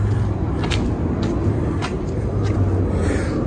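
Steady low hum of outdoor city background noise, with a few faint ticks.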